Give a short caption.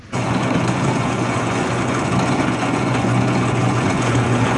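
Electric dough roller (dough sheeter) running with a loud, steady hum as a lump of bun dough is fed between its rollers.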